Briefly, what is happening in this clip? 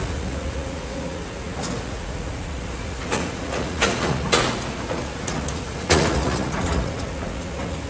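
Kobelco hydraulic excavator's diesel engine running steadily while it digs into a sand and rock slope, with scattered sharp knocks and clatter of the bucket against rock.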